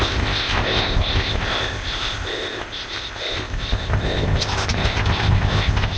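Mountain bike descending a rough dirt trail at speed: wind buffeting the microphone and the bike rattling and clattering over the ground, getting louder about two-thirds of the way through.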